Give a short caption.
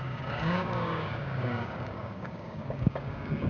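Volkswagen Gol rally car engines driven hard on a gravel stage, revving up and dropping back several times as the cars brake, shift and accelerate past. Gravel spray is heard under the engines, and there are a few sharp knocks.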